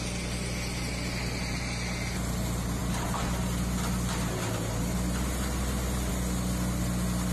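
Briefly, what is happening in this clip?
Heavy engine of a truck-mounted loader crane running steadily with a low hum.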